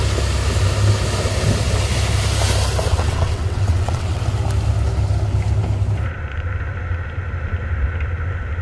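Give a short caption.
A Jeep driving along a snowy trail toward the microphone, its engine and tyres mixed with wind rush.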